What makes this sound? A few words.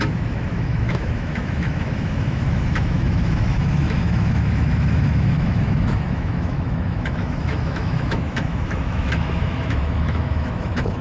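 traffic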